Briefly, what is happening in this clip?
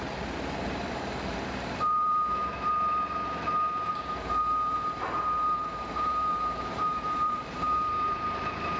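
Doosan D33S diesel forklift engine running.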